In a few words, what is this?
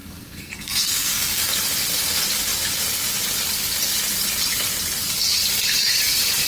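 frying sauce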